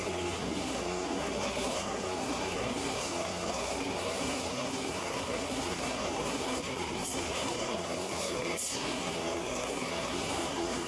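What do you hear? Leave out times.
Brush cutter (kusakari-ki) engine running steadily while cutting grass.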